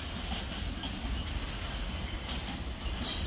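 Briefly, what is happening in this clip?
Container freight train's flat wagons rolling past in a steady low rumble, with high-pitched wheel squeal coming and going.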